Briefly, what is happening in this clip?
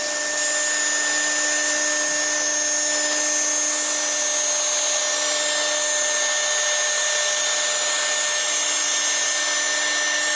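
CNC router spindle cutting MDF: a steady high whine over the noise of the bit milling the board.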